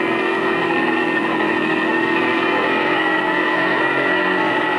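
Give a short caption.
Portable engine-driven generator running steadily, with a high whine over a lower engine drone.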